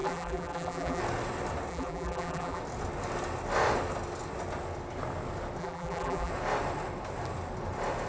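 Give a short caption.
Cabin noise inside the Kirakira Uetsu, a 485-series electric train, running on the rails: a steady rumble and hum with scattered clicks, squeaks and rattles as it slows into a station.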